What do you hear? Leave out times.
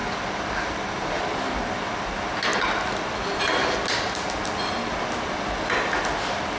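A utensil scraping and tapping against an empty non-stick pan being preheated dry on a gas burner: about six short clatters.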